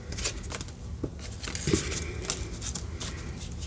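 Paper and a plastic stencil being handled on a craft table: faint rustling with a few light taps and clicks.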